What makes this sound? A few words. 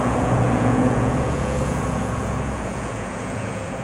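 vehicle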